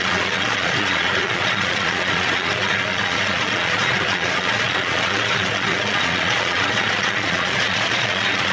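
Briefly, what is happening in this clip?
Bobbin braiding machine running steadily, a continuous clatter of its gears and of the thread carriers circling the track as it braids silk thread into cord.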